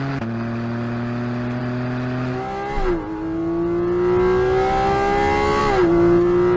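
Porsche 718 Cayman GT4 RS's naturally aspirated flat-six engine pulling hard under acceleration, its pitch climbing steadily. The pitch drops sharply at two upshifts, about two and a half seconds in and again about five and a half seconds in.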